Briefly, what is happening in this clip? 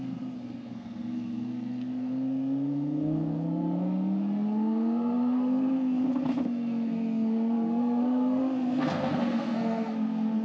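Audi R8 V10 Spyder's V10 engine through its ASG valved exhaust, under way.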